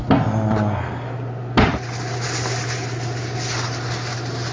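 A sharp knock, then aluminium foil rustling and crinkling as it is handled and pulled from its box.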